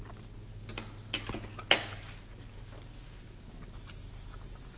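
Metal cutlery clinking against a plate: a few light clinks, then a sharper clink with a short ring about two seconds in.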